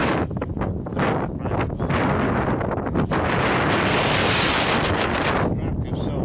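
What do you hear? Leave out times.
Wind buffeting the microphone in loud, uneven gusts.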